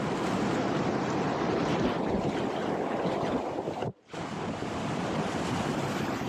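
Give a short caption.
Rushing whitewater of a river rapid, a loud steady wash of water, with wind buffeting the microphone.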